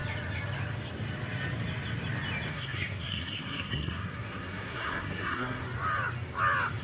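Crows cawing, about four harsh calls in the second half, the last the loudest. A smaller bird chirps in a quick run of high notes a few seconds earlier, over a steady low rumble.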